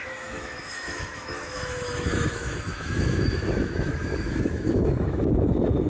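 Electric ducted fan of an E-flite Habu STS RC jet whining in flight overhead, its pitch sliding as it flies past. A rough rumbling rush grows louder in the second half.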